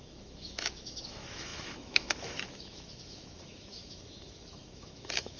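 Sony a7R III camera's shutter firing over steady outdoor background noise. There is a sharp click about a second in, a quick double click about two seconds in, and another click near the end.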